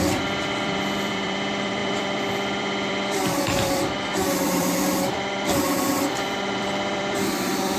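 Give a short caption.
Carpathian SMSA 110 sawmill machinery running, a steady mix of motor hum and whine.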